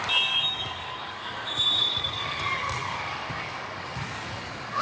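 Echoing hubbub of a large indoor volleyball hall: crowd chatter with a ball bouncing on the court floor and a few short high squeaks, and a sharper knock near the end.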